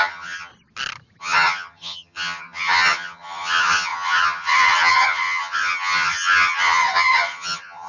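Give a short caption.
A pair of demoiselle cranes calling: short, pitched calls repeated in quick runs, often overlapping.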